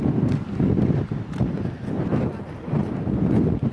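Wind buffeting the microphone: a loud, gusting low rumble that rises and falls unevenly.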